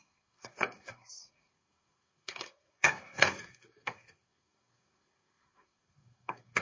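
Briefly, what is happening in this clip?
Scattered clinks and knocks of kitchenware being handled: a plastic oil bottle and a stone-coated grill pan on a stove.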